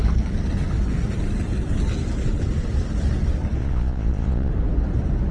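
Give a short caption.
Steady low outdoor rumble of a city plaza: distant traffic and wind on the microphone, with no distinct events.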